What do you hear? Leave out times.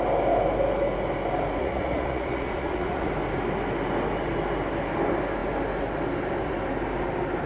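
Singapore MRT Circle Line train heard from inside the carriage while running: a steady rumble of wheels and running gear with a continuous hum.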